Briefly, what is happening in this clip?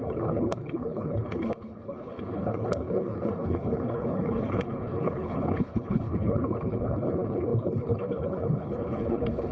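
Steady, dense rumbling water noise with some gurgling.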